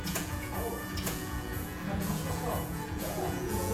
Altenessen - Süd, Essen, Deutschland - marktklause
marktklause, vogelheimer str. 11, 45326 essen
Essen, Germany, 31 August 2015